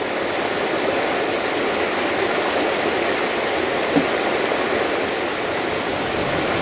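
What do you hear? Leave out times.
Steady rushing noise of the river flowing through the canyon.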